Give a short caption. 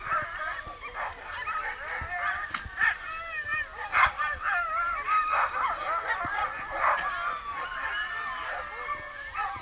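A team of husky sled dogs yipping, whining and barking together in a continuous, excited chorus of overlapping wavering calls.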